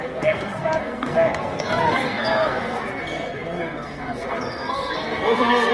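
A basketball bouncing on a hardwood gym floor during play, among the shouts and chatter of players and spectators in a reverberant gym.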